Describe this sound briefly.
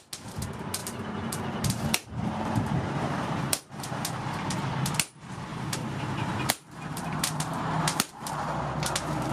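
Hand hammer forging a red-hot piece of tractor disc plough steel held in tongs on an anvil: sharp metallic blows at an irregular pace, some ringing briefly, over a steady background noise.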